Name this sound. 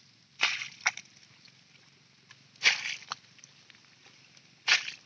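water splash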